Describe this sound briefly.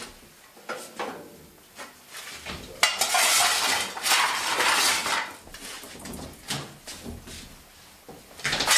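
A coal shovel scraping and clattering as coal is shovelled from the stokehold floor into a steamship boiler's furnace, in three long bouts with short pauses between: the fire being laid to start the cold boiler.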